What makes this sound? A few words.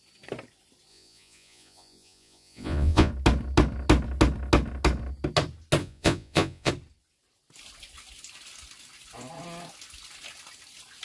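chopping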